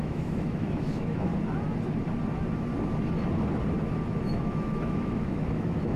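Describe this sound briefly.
Running sound aboard a JR West 225 series 0 electric train at speed: a steady low rumble of wheels on rail with motor hum.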